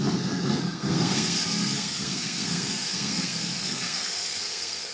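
Steam locomotive close by: a low rumble under a loud, steady hiss of escaping steam that sets in about a second in and eases off near the end.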